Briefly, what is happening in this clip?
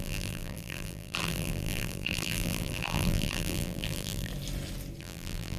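Metal spoon stirring thick semolina (rava) idli batter in a ceramic bowl.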